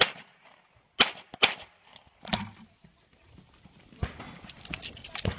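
Five gunshots, unevenly spaced, in the first two and a half seconds, then quick running footsteps on dry ground from about four seconds in.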